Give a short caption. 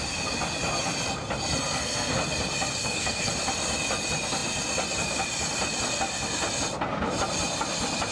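Achenseebahn rack-railway steam tank locomotive No. 4 approaching slowly and passing close, growing steadily louder.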